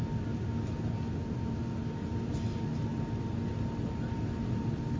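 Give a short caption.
Cabin noise of an Airbus A380 climbing after takeoff: a steady low roar of engines and airflow heard through the fuselage, with a faint steady tone held above it.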